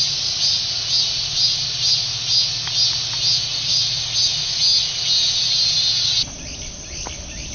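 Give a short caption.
Steady high insect chorus of forest crickets or cicadas trilling.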